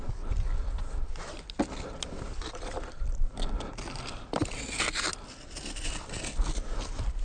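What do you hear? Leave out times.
Climbing gear, rope and clothing scraping and rustling against sandstone during a rope ascent and scramble, with scattered sharp clicks from carabiners and the ascender.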